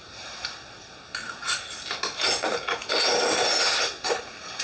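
Metal fork scraping and clicking against a ceramic bowl as stir fry is picked up, starting about a second in, then chewing a mouthful near the end.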